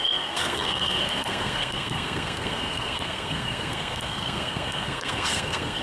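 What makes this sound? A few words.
frogs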